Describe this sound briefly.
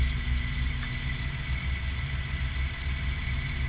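Concrete pump truck's diesel engine running steadily at idle.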